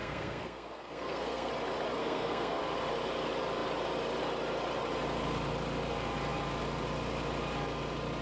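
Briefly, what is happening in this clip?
Kawasaki FX1000V V-twin engine of a zero-turn mower running steadily at full throttle under a top-speed run.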